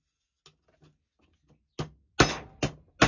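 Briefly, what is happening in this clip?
Hammer strikes on a thin steel plate resting on a steel bar.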